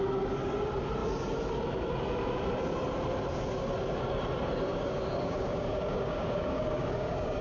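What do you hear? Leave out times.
Washington Metro 7000-series train pulling out of a station: its propulsion whine rises in pitch as it accelerates, over wheel-on-rail noise with regular clicks of the wheels over rail joints.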